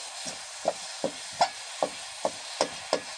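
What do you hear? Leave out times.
Food sizzling in a wok.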